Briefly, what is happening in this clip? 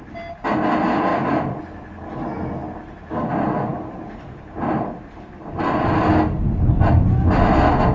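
Handheld fetal doppler on a late-pregnancy belly: bursts of whooshing static as the probe is moved about.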